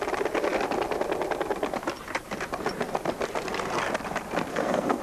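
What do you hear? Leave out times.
Skateboard wheels rolling fast over paving-slab joints: a quick, steady clickety-clack of small clicks over a rolling rumble.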